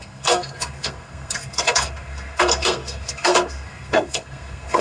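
About a dozen sharp, irregular clicks and clinks of hand tools and mower parts being handled during repair work.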